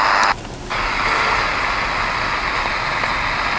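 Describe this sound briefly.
DEGEN DE1103 shortwave receiver in SSB mode tuned across the 12 MHz band, giving a steady rush of static.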